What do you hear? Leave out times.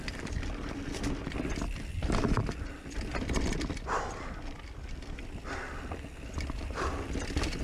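Diamondback Mission 1 mountain bike descending a dirt trail at speed: steady wind rush on the camera's microphone, tyres running over dirt, and the chain and frame rattling over bumps.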